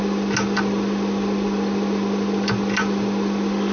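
Loudness pushbutton on a Kenwood KA-3700 amplifier's front panel being pressed and released, four short clicks in two pairs, about half a second in and again near three seconds, over a steady low hum.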